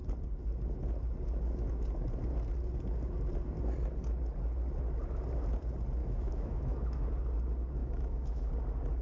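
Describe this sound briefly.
Wind buffeting and road vibration on a handlebar-mounted camera's microphone while a bicycle is ridden at speed: a loud, steady low rumble, with a few faint clicks from bumps in the path.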